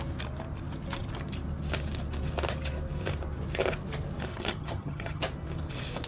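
Close-miked eating: chewing, then biting into corn on the cob coated in cheese sauce, with a handful of sharp crunches between quieter mouth sounds.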